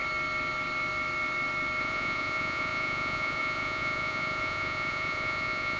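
Steady cabin hum of a news helicopter, heard through the reporter's microphone: a constant drone with several high, unchanging whining tones over it.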